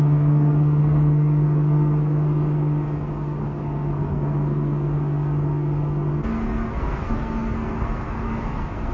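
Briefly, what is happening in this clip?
The Aston Martin V12 Vantage S's naturally aspirated V12 running at part throttle on the move, with road and wind noise.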